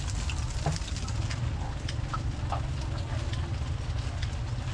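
Scissors snipping fried garlic chive cakes in a few short, sharp clicks, over a steady low rumble.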